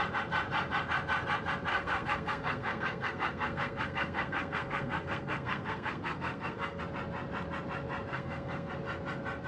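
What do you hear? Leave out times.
Model steam locomotive's onboard sound system: quick, even exhaust chuffs with a steady hum beneath, easing off and growing quieter.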